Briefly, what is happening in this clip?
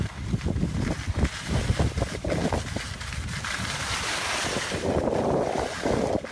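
Wind buffeting the microphone as the skier films on the move, a heavy low rumble, over the hiss and scrape of skis sliding on snow that swells in patches.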